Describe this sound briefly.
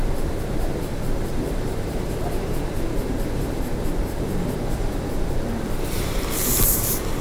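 Graphite pencil shading on drawing paper: a steady scratchy rubbing made of quick, short back-and-forth strokes.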